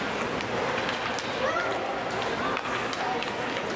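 Ice hockey game sounds in an arena: skates scraping the ice under a steady hubbub, several sharp clacks of sticks and puck, and short shouts from players or spectators near the middle.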